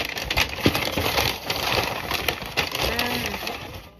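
Brown paper bag rustling and crinkling as it is opened and a vacuum-sealed plastic pack is pulled out of it, dying away near the end.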